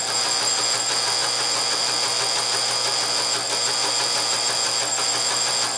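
Teletype Model 19 transmitter-distributor running under its electric motor: a fast, dense mechanical clatter with a steady high whine. It starts suddenly as it is switched on and cuts off abruptly at the end. This is its first power-up after a full teardown and rebuild, and it runs as it should.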